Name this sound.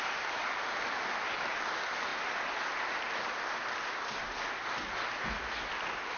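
audience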